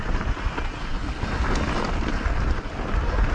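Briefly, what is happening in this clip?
Mountain bike descending a dirt trail at speed: wind buffeting the on-bike camera's microphone over the rumble of tyres on dirt and rocks, with light clicks and rattles from the bike over rough ground.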